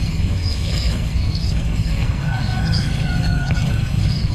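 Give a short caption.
Farmyard ambience: chickens clucking.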